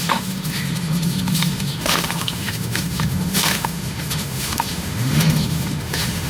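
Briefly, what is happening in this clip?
Dry, crunchy clay chunks crushed and crumbled by hand into a steel basin: a running gritty crunching with many sharp crackles and clicks as pieces snap and fall onto the metal, over a low steady background drone.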